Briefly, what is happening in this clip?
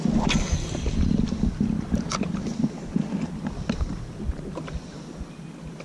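Light handling noises from a spinning rod and reel while a lure is slowly worked: a few scattered soft clicks and taps over a low, quiet background.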